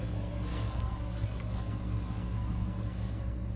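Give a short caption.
Pickup truck engine running at a steady low drone as the truck rolls slowly along a grassy field track, heard from outside the cab with some wind on the microphone.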